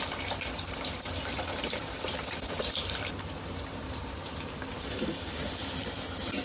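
Frozen samosas deep-frying in oil: a steady sizzle full of fine crackles, with one sharper click about six and a half seconds in.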